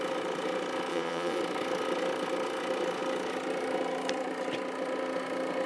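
Refrigerant recovery machine running with a steady hum, pumping R-22 out of an old air-conditioning unit into a recovery tank. Two faint ticks come a little past the middle.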